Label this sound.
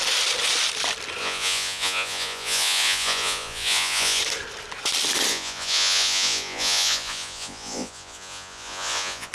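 footsteps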